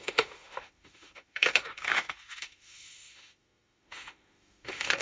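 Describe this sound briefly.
Stiff white card of a flat-pack gift box being unfolded, bent along its creases and pressed into shape by hand, with loose paper being handled, in short bursts of rustling with gaps between.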